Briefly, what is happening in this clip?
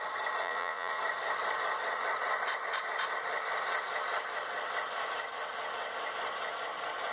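Model diesel locomotives running past close by on model railroad track, a steady mechanical whirr of motors, gears and wheels on rail with faint steady tones.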